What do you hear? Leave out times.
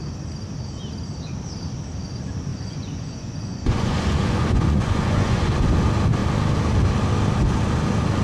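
Insects chirping in a steady, pulsing evening chorus over a low rumble.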